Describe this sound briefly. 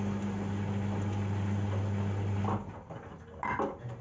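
Arctic front-loading washing machine running a 60° cottons programme into its final spin: a steady low hum with scattered soft knocks as the drum turns.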